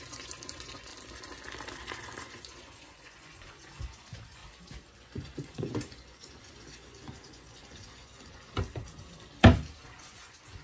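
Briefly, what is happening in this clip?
Food sizzling in hot oil in a pan: a steady hiss.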